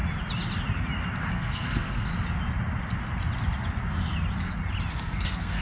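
Outdoor ambience: small birds chirping faintly and repeatedly over a steady low rumble on the microphone, with a few light clicks.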